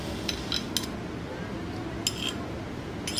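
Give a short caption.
Light clinks of a metal knife against ceramic plates, in small clusters of two or three, as a slice of flan is lifted from the serving plate onto a small plate.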